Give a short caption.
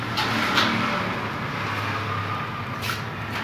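Steady background traffic noise, with a few short hissing sounds.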